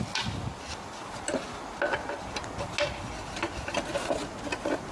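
Irregular clicks and light knocks of a metal junior hacksaw being handled and set against a protruding bolt end on a plywood board, with no steady sawing rhythm.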